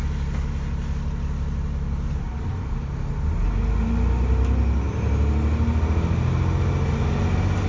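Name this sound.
bus engine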